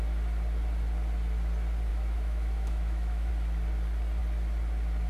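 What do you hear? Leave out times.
A steady, unchanging low drone: a strong deep rumble with several held tones above it.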